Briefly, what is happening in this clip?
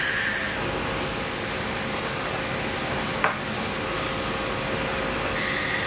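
Hand tools working the worn leather sole of a calked logger boot during teardown: steady scraping and cutting at the leather.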